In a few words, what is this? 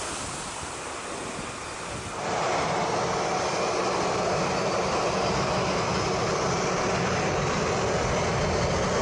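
jet engine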